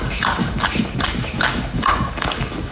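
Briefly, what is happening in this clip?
A black peel-off face mask being pulled off the skin, making a run of irregular sticky crackles and snaps.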